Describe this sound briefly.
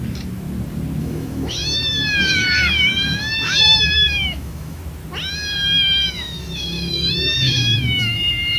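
Kittens meowing for food: high-pitched, drawn-out cries in several bouts, some calls overlapping.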